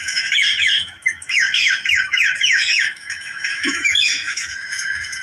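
Rose-ringed parakeet calling: rapid runs of high, harsh, down-slurred squawks, thickest from about one to two and a half seconds in.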